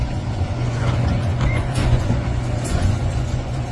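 A steady low mechanical hum with a few faint, short clicks and scuffs.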